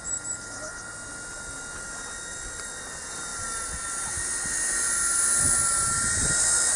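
WLToys V922 six-channel RC helicopter in flight: a steady high electric-motor whine with rotor hiss. It grows louder toward the end as the helicopter comes closer.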